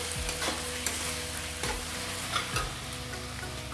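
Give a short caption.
A metal spatula stirs and scrapes an onion-tomato masala frying in oil in a metal kadai, with irregular clinks of the spatula against the pan over a steady sizzle. The ground spices have just gone into the masala and are frying.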